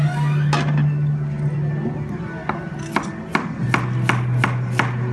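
Kitchen knife chopping on a cutting board: a single chop about half a second in, then a run of sharp chops, two or three a second, from about two and a half seconds in.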